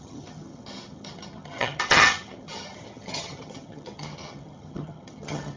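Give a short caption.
Irregular clatter of knocks and rustles from objects being handled.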